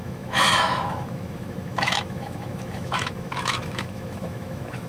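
A man sipping from a paper cup: a short, breathy slurp about half a second in, then a few faint clicks and small mouth noises.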